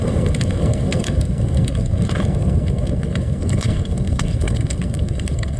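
Fire crackling: a steady low rumble of burning with scattered sharp pops, the loudest a little over two seconds in.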